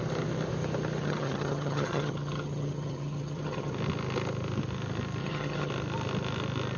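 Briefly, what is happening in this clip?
A motor engine running with a steady low hum over outdoor traffic noise.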